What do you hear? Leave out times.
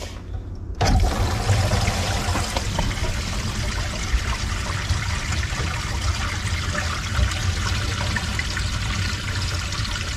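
A few handling knocks and clicks.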